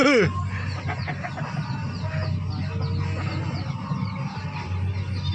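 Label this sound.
animal call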